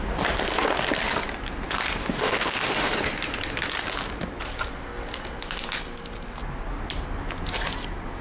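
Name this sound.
plastic wrapper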